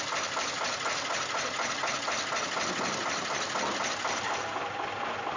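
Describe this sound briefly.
Small narrow-gauge diesel locomotives idling.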